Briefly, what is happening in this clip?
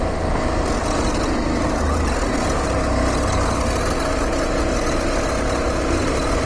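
Aprilia Tuareg 660's parallel-twin engine running steadily while the motorcycle is ridden over a gravel and sand track.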